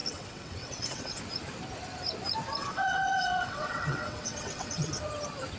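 A rooster crows faintly once, about three seconds in, with small birds chirping high and briefly around it.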